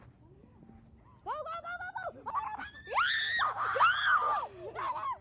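Excited shouting and screaming from people urging a runner on, starting about one and a half seconds in and loudest in the middle.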